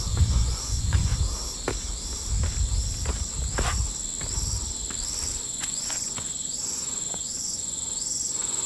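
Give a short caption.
Tropical forest ambience.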